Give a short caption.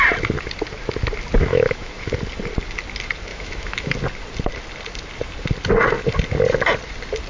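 Underwater sound picked up through a GoPro's waterproof housing: scattered sharp clicks and knocks with a few short muffled gurgles.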